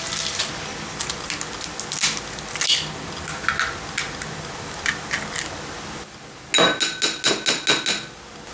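Scattered light taps and clicks of gloved hands handling food on a ceramic plate. About six and a half seconds in comes a quick run of about eight sharp, ringing clinks, as a plastic egg separator is tapped against a glass bowl.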